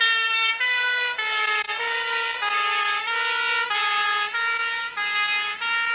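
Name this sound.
siren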